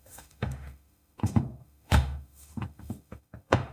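A 16-inch MacBook Pro being handled and its lid shut: about five soft knocks and thunks with short gaps between them, the heaviest about two seconds in.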